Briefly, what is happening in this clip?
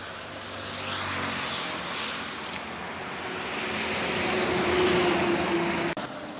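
Highway traffic: a motor vehicle passing close by.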